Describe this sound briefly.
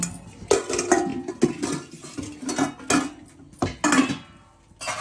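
Metal cooking pots being handled, giving a string of separate clanks and knocks with short ringing.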